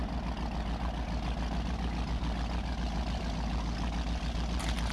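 Wind buffeting the microphone outdoors by open water: a loud, steady low rumble with a hiss above it.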